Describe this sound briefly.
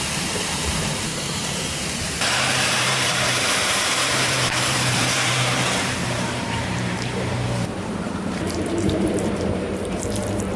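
Sand-casting a lead motorcycle: a quick run of sharp wooden knocks as the model is tapped into the sand.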